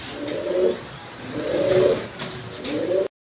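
Domestic pigeon cooing softly: three short low coos about a second apart, with the sound cutting off suddenly near the end.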